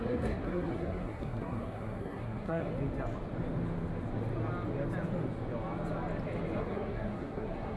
台北世界貿易中心, Xinyi District, Taipei city - In Art Fair
Xinyi District, 台北世界貿易中心展覽大樓(世貿一館)